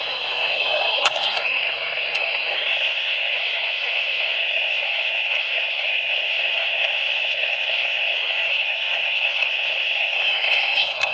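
Loud, steady static hiss from a Midland NOAA weather radio's speaker, which cuts off suddenly near the end.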